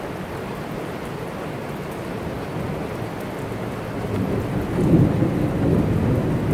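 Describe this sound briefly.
Steady rain falling on a paved street.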